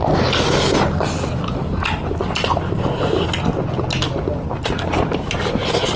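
Close-up eating sounds of two people eating rice and curry with their hands: wet chewing, lip smacks and irregular sharp clicks, a few each second.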